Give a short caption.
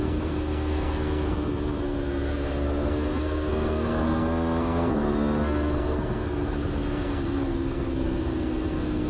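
Aprilia Tuono V4 motorcycle engine under way, its pitch climbing under acceleration and dropping back several times as the throttle is opened and closed, over a steady low wind rumble on the microphone.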